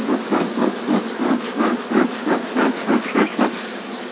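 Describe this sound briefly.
Honeybees buzzing steadily over an open hive.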